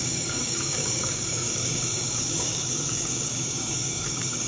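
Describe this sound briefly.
A small circulation pump runs steadily while water streams from a tube into an acrylic tank and splashes.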